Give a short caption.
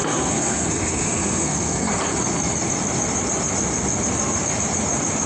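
Crickets chirping, a steady high-pitched trill.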